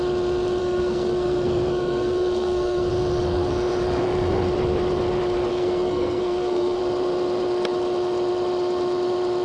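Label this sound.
drill press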